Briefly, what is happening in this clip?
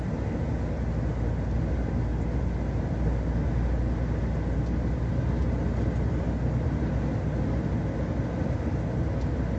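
Steady drone of a vehicle's engine and tyres on a wet motorway, heard from inside the cab.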